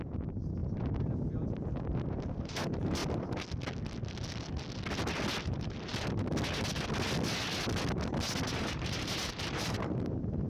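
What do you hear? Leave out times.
Wind buffeting a phone's microphone in loud, rough gusts.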